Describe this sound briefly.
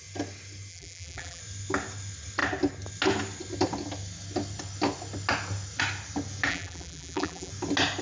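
A metal spoon stirs and scrapes khoya in a metal kadhai, with irregular sharp clinks of spoon against pan over a soft, steady sizzle. This is khoya being roasted on a low flame.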